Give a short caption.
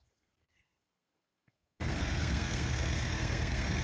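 A vehicle engine running steadily under a loud, even hiss, recorded on a phone.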